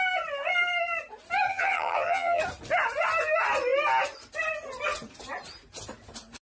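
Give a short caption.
A husky vocalising in long pitched calls that waver up and down. It cuts off suddenly, and a Rottweiler follows, chewing a raw meaty bone in a long run of quiet, sharp crunching clicks.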